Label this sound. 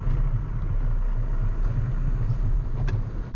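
truck engine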